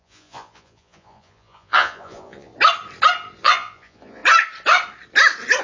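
A dog barking about eight times in quick succession, starting a little under two seconds in.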